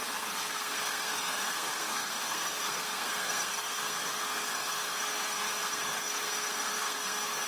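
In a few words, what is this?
electric drill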